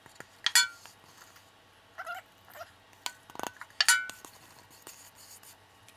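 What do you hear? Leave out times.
A silicone spatula scraping and knocking thick brownie batter out of a metal bowl into a glass baking dish, with light clinks against the bowl and glass. A few short high-pitched whines stand out, scattered through the scraping.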